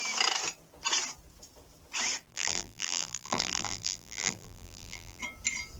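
Cordless drill boring into a small steel plate, stopping about half a second in, followed by a string of short, faint scrapes and rubs of metal.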